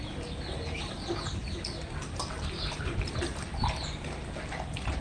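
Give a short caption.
German shepherd crunching dry kibble from a stainless steel bowl: faint, irregular crunches and clicks, a few of them louder.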